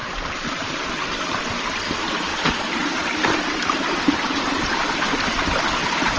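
Small mountain stream running over rocks: a steady rush of water, with a few faint knocks about two and a half and three and a half seconds in.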